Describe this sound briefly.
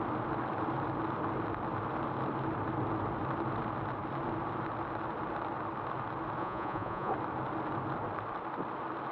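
Steady noise inside a car driving through heavy rain: rain drumming on the roof and windshield mixed with tyre spray and engine noise.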